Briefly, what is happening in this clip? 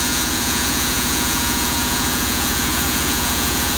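Large vertical band saw running steadily while a waru log slab is fed through the blade, a continuous machine drone with the hiss of the blade cutting wood.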